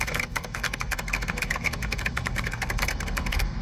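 A quick, irregular run of small clicks and taps, several to the second, that stops shortly before the end, over a faint low steady rumble.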